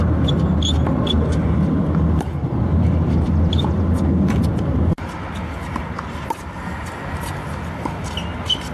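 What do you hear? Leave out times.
Tennis balls struck by a racket and bouncing on a hard court during a rally.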